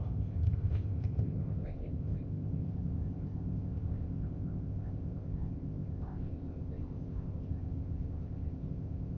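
Inside a moving city bus: a steady low engine and road rumble, with faint voices of other passengers now and then.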